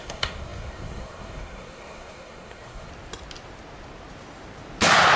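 A black-powder muzzleloading rifle fires a single shot about five seconds in: a sudden loud blast that rings on and dies away.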